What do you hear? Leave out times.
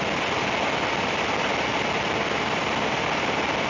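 Helicopter in flight heard from inside the cabin: steady engine and rotor noise with a strong hiss, unchanging throughout.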